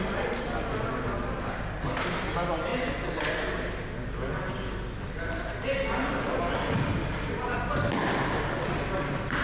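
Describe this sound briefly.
A futsal ball being kicked and bouncing on a hard sports-hall floor, with players shouting and calling across the echoing hall.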